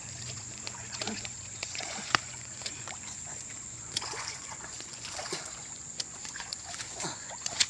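Water splashing and sloshing irregularly as a person swims and wades through a river.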